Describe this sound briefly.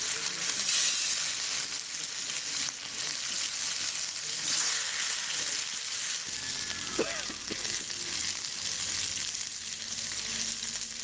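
Slices of pumpkin frying in hot mustard oil in an aluminium kadai.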